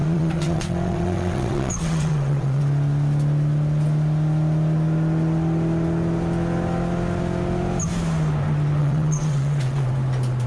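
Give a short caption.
Nissan 200SX engine heard from inside the cabin while driving: its pitch climbs slowly in gear.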